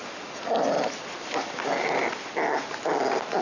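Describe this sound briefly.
Bearded collie puppies play-fighting.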